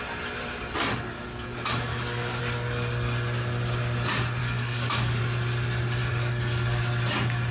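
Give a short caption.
Lionel Illinois Central passenger train running on three-rail tubular track.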